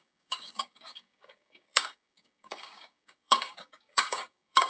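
Steel spoon scraping and clinking against a stainless-steel mixer-grinder jar as thick, dry ground coconut chutney is scooped out; about seven short, irregular clinks and scrapes.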